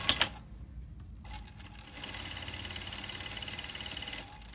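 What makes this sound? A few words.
sewing machine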